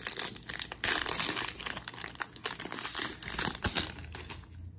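Foil wrapper of a baseball card pack crinkling and tearing as it is handled and opened. The crackling is loudest about a second in and dies away near the end.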